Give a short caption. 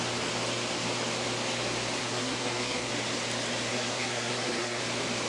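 Steady machine hum with an even rush of air noise and a low drone underneath, unchanging throughout.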